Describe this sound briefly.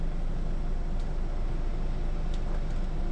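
Scania city bus engine running with a steady low hum, heard from inside the bus.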